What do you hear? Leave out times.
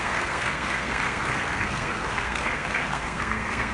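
Audience applauding in a lecture hall.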